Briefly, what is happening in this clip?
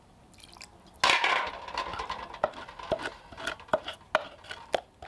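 Wooden pestle stirring and knocking in an earthenware mortar of wet seasoning.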